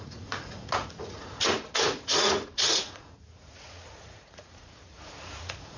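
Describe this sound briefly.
Cordless drill-driver spinning in short spurts on the bolts around a scooter's starter motor.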